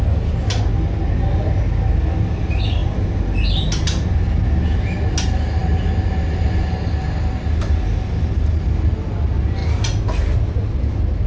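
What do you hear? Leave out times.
A steady low rumble, with a caged songbird giving a few short chirps, several sharp clicks and taps, likely from the bird hopping on the cage perches.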